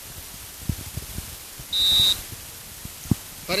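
A referee's whistle gives one short, steady, high-pitched blast about two seconds in. Around it, only faint low thumps on the microphone.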